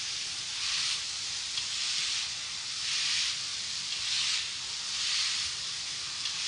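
Paratha frying in ghee on a hot tawa: a faint, steady sizzle that swells several times, about once a second.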